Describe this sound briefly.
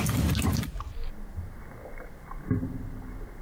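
Golden retriever puppy smacking its lips and licking peanut butter: faint wet clicks and smacks.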